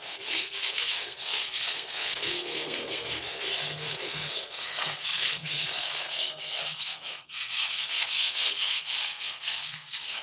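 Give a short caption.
Hand sanding of a painted marine-plywood wardrobe: sandpaper rubbing back and forth over the surface in quick strokes.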